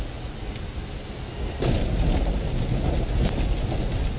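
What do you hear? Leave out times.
Low, steady rumble of a car driving, the engine and tyre noise heard from inside the cabin through a dash cam's microphone.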